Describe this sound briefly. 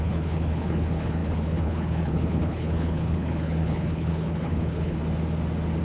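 Piper Arrow's four-cylinder piston engine and propeller droning steadily, heard from inside the cabin in flight, with a low, unchanging pitch and a constant rush of airflow noise.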